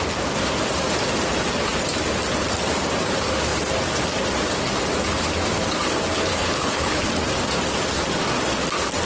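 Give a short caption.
Steady rain falling: a dense, even hiss of drops, with a few sharper, closer drop hits standing out now and then.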